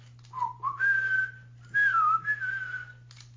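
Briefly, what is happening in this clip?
A man whistling a tune idly in three short phrases of gliding notes, after a brief hum; later come a few sharp clicks and clinks of a key ring and metal carabiner being handled.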